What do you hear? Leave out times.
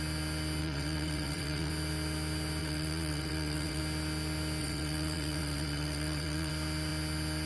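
A steady, unchanging electrical hum.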